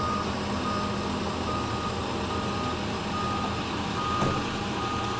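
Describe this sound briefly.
Reversing alarm on heavy construction machinery giving a steady run of evenly spaced beeps, over the low hum of diesel engines running.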